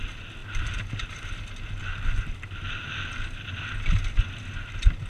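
Downhill mountain bike rattling and knocking over a rocky dirt trail, with wind rumble on the microphone. A few sharper knocks come about three and a half and four and a half seconds in.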